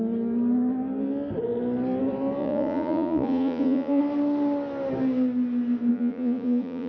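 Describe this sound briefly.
Toyota TS030 Hybrid LMP1 prototype's 3.4-litre V8 racing engine, its note climbing and falling over and over as the car accelerates, brakes and shifts gears around the circuit.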